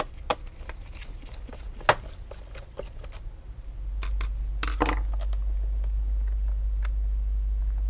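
Small Phillips screwdriver undoing a hidden screw in a laptop's aluminium bottom case, with scattered light clicks and taps of metal on metal and one sharper click about one and a half seconds in. A steady low hum comes in about three and a half seconds in.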